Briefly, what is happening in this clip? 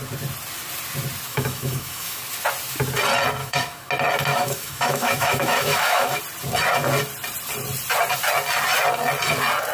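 Butter melting and sizzling in a hot pan on a gas stove while it is stirred and spread around with a wooden spoon.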